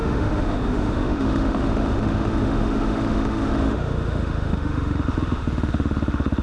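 KTM 500 EXC-F supermoto's single-cylinder four-stroke engine running at a steady speed, then dropping back to an evenly pulsing idle about five and a half seconds in.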